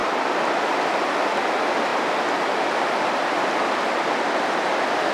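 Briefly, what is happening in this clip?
The McKenzie River rushing over shallow rapids: a steady, even wash of water noise.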